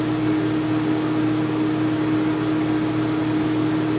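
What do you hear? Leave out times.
Microwave oven running as it heats a bowl of oatmeal, a steady hum from its magnetron and fan.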